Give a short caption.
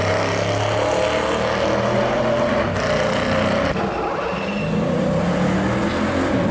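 Lexus RC F safety car's 5.0-litre V8 running steadily and loudly as it drives along the circuit, with a wavering engine note.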